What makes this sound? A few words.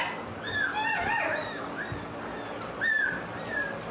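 dog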